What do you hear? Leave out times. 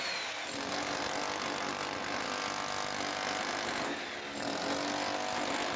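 Handheld electric demolition hammer with a chisel bit hammering into a reinforced concrete floor slab. It runs in steady bursts and stops briefly several times as the trigger is released.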